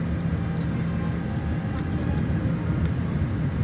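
Steady engine and road rumble of a moving vehicle, heard from on board, with a faint steady hum under it.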